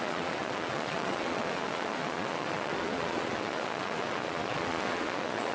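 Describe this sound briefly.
Fast-flowing river rushing steadily over its bed, a constant, even roar of water.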